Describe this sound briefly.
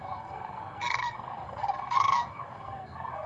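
Sandhill cranes calling: a steady chorus of a flock with several louder rolling calls standing out.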